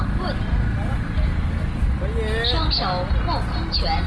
Zhongshan Park, Pingtung City - in the Park
Morning exercise in the park for the elderly